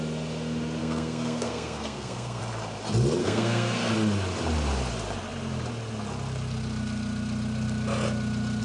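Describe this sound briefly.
MG ZR hatchback's engine running as the car moves slowly.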